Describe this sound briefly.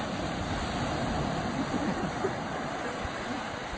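Ocean surf breaking and washing up the beach.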